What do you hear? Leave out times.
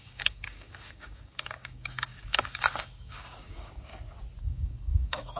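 Mostly quiet.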